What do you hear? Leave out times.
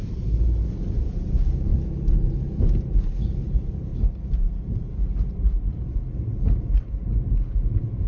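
Steady low rumble of a car driving on a wet paved road, heard from inside the cabin: tyre and engine noise, with a few faint ticks scattered through it.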